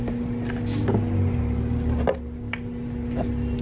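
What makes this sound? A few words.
room hum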